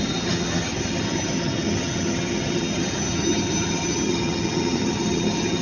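Kohler K9 steam generator running, with water boiling in its tank to make steam: a steady low rumble.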